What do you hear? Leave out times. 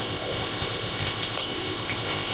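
Batter-coated capsicum slices deep-frying in hot rice bran oil.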